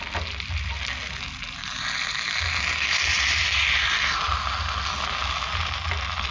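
Cake batter sizzling in a hot multi-cup non-stick cake mould as half-cooked banana cakes are turned over with spoons; the sizzle swells about two and a half seconds in, as a flipped cake lands in the hot cup, then settles. A few light spoon clicks against the pan.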